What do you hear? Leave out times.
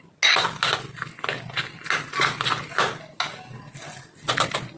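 Metal spoon stirring and scraping a thick semolina and curd batter in a glass bowl, with irregular clinks and scrapes of the spoon against the glass.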